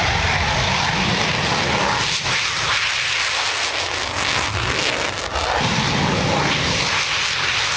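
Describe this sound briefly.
Loud, steady engine noise from a military jet flying low past the crowd.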